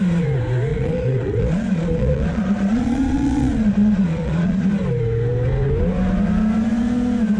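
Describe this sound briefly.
FPV freestyle drone's electric motors whining, the pitch repeatedly rising and falling with throttle changes.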